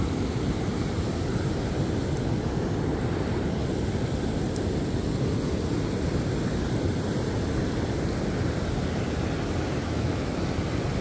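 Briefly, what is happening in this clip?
Steady rushing of a shallow river running over rocks in riffles, an even noise that holds at one level throughout.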